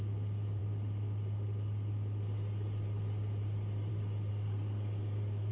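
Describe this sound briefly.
Steady cabin drone of a Bombardier CRJ700 jet in flight: a strong, even low hum from its rear-mounted GE CF34 turbofans mixed with the rush of air past the fuselage, unchanging throughout.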